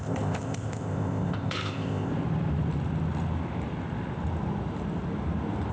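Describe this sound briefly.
A spoon tapping a balot's eggshell, cracking it in a few sharp clicks, over a steady background rumble.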